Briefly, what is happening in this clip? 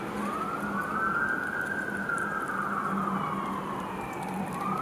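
Emergency vehicle siren wailing.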